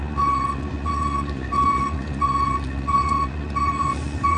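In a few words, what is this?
backup alarm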